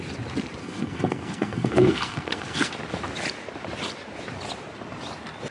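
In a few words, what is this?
footsteps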